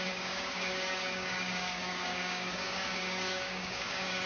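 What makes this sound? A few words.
power tool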